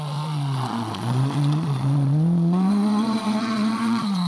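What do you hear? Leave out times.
Rally car engines revving hard on a gravel stage, the pitch climbing and dropping again and again with gear changes and lifts off the throttle. Three passes are joined by abrupt cuts.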